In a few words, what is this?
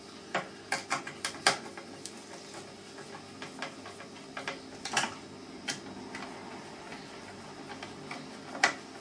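screwdriver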